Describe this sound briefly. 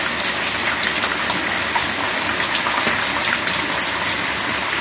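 Ballpoint pen writing on paper: small irregular scratches and ticks as the letters are written, over a steady hiss.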